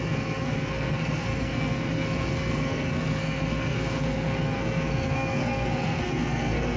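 Hyd-Mech H16A horizontal band saw running in automatic cycle, its blade cutting through metal bar stock. Its motors give a steady hum with a steady whine over it, and a second whine joins about four and a half seconds in.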